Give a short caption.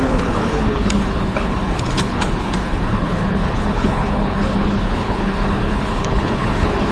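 Riding noise from a moving fat-tire e-bike.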